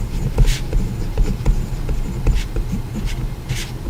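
Pen writing on paper: faint, short scratching strokes with brief pauses between them.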